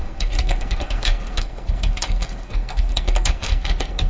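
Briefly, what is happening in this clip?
Computer keyboard typing.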